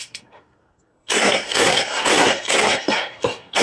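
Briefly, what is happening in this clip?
Pistol shots fired in rapid strings of about ten shots each, in three bursts separated by short pauses, each crack trailing a brief echo.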